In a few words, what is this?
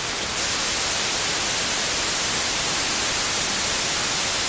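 static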